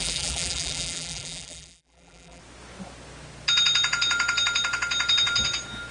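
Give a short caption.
Pancakes and butter sizzling in a frying pan, fading out.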